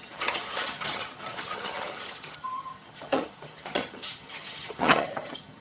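Footsteps and scattered knocks and clatters of equipment being handled and hung up on a garage wall, the sharpest knocks coming in the second half.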